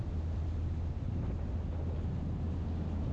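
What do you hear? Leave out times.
Motorboat under way: the steady drone of its twin Mercruiser 5.7 V8 engines, mixed with wind buffeting the microphone and water rushing past the hull.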